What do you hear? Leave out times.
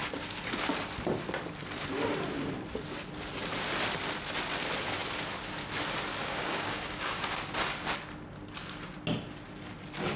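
Unboxing an espresso machine: the cardboard box, foam packing and plastic bag are handled with irregular knocks and clicks. There are stretches of rustling and crinkling as the bag is pulled off.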